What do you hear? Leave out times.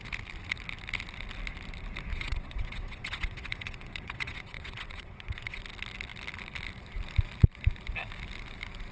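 Golf cart driving along wet roads and trail: a steady hiss of tyres on wet ground and wind.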